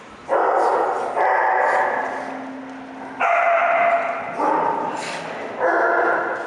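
Small dogs play-fighting, giving five loud, rough growling barks, each starting sharply and trailing off over about a second.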